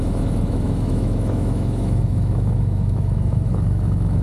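Harley-Davidson air-cooled V-twin motorcycle engine running steadily while riding.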